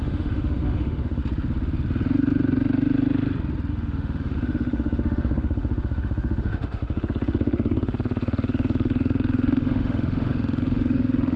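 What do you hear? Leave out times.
Dirt bike engine running under way on a sandy trail.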